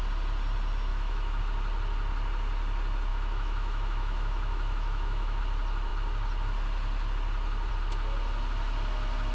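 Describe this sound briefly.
MaxxForce DT inline-six diesel of an IC CE school bus idling steadily, heard from inside the driver's cab.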